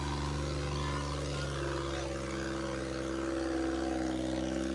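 Tractor engine running steadily under load at high revs, holding an even pitch.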